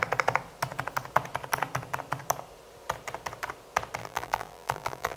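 Typing on a Dareu A104PRO FLEX full-size mechanical keyboard with silent Oak switches and foam dampening: a quick, fairly quiet run of soft keystroke clicks, with a brief lull about three seconds in.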